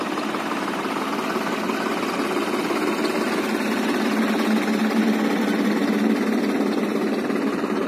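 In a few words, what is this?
tractor engine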